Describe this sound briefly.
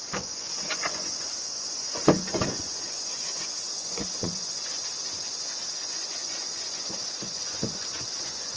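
A loud, steady chorus of insects, with a few light knocks and short scrapes from a wooden plank tabletop being handled and rubbed by hand.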